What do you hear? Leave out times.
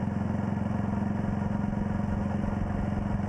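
1939 Red Panther Model 40's single-cylinder four-stroke engine running steadily as the motorcycle cruises on the road.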